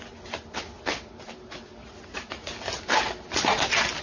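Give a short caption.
A tarot deck being shuffled by hand.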